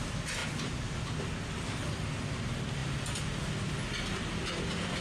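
Steady low rumble of a busy eatery, with a few short clicks of spoons against ceramic soup bowls.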